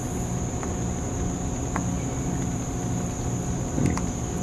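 Steady high-pitched insect chorus, with a couple of faint knocks of a wooden spoon against the pot about two and four seconds in.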